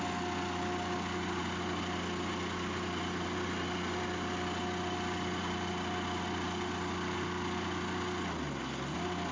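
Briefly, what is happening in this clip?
Toro Dingo TX525 mini skid steer's engine running steadily as the machine drives on its rubber tracks.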